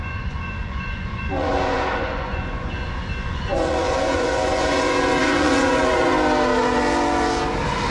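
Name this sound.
train horn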